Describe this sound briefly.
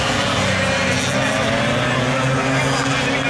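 Several small racing scooter engines running hard together through the corners, several pitches overlapping and rising and falling as the riders accelerate and back off.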